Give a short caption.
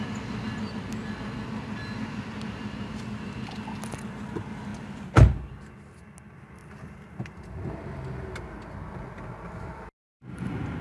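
Low, steady drone of a Canadian Pacific heritage passenger train's diesel locomotives moving slowly past, heard from inside a car.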